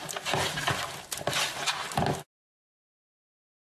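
Bare hands squeezing and working soft butter into icing sugar in a plastic bowl: irregular wet squishes and slaps. The sound cuts out completely about two and a half seconds in.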